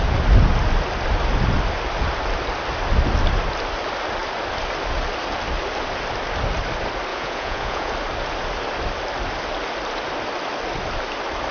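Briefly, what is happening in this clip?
Muddy river water flowing steadily past.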